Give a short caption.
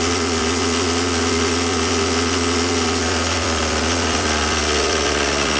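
VW 1.6-litre four-cylinder turbodiesel running at high idle.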